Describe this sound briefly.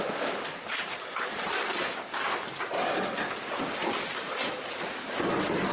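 Minced wild boar meat being pressed and packed down by gloved fingers into an aluminium foil loaf tin so it sits compact: a run of irregular soft squishes and small foil crackles.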